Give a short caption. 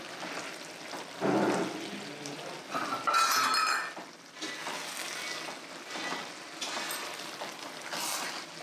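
Spatula stirring a thick eggplant masala in a metal kadai over the flame, a steady sizzle under repeated scraping strokes against the pan.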